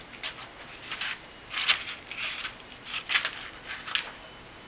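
Paper pages of a textbook rustling and crinkling as a kitten paws and bats at them: a series of short, crisp rustles, the loudest about two and three seconds in.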